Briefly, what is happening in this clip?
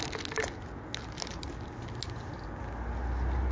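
Close handling noise: a run of small crackles and clicks.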